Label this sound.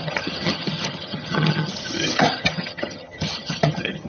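footsteps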